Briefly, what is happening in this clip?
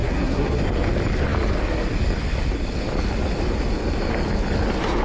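Mountain bike riding down a dirt downhill trail: a steady rumble of tyres rolling and the bike rattling over rough ground, with wind on the microphone.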